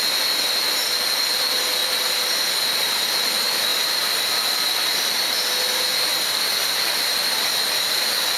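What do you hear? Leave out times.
Billet continuous casting machine running: a steady, loud hiss with a thin high whistle in it.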